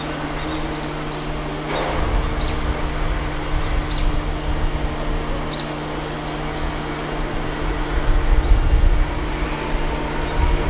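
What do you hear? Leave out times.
Steady hum of shipyard machinery holding several fixed pitches, with a few short bird chirps and low rumbles that come and go.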